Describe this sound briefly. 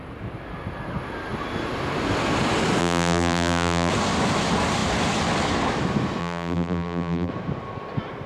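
Doctor Yellow, the 923 series Shinkansen inspection train, passing through the station at speed without stopping.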